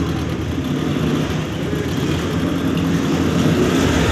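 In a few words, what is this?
outboard motor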